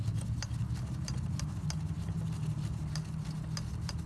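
A steady low, engine-like hum from an unseen machine in the background, with about a dozen light, irregular ticks and crinkles as a hand in a plastic bag spins a new oil filter onto its threaded mount.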